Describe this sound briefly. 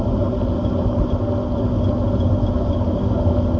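Electric thrusters of a small ROV running underwater: a steady low rumble with a faint, steady whine over it.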